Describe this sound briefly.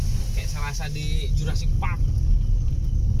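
Low, steady rumble of a car driving slowly over a rough, uneven dirt track, heard from inside the cabin, with a few sharp knocks as it jolts over bumps.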